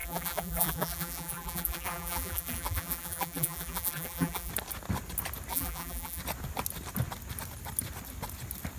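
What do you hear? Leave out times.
Icelandic horse's hooves clip-clopping on a sandy arena, fading as the horse moves away.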